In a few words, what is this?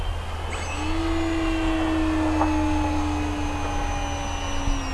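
RC plane motor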